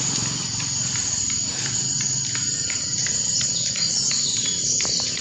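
Steady high-pitched insect chorus of crickets or cicadas, with a few short ticks in the second half.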